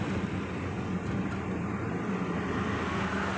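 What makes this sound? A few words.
vehicle engine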